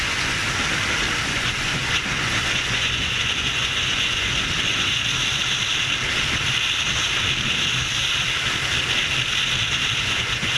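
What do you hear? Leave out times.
Freefall wind rushing over a helmet camera's microphone: a steady, loud rush of wind noise.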